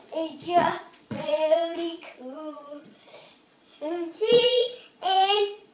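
A five-year-old boy singing unaccompanied, in short phrases with a few held notes and brief pauses between them.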